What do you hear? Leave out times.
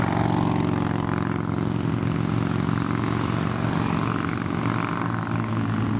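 A long column of motorcycles riding past one after another, their engines running steadily.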